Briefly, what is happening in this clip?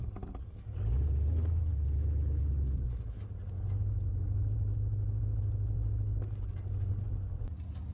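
Ford F-250 Highboy 4x4 truck's engine running low and steady while crawling over a dirt hump.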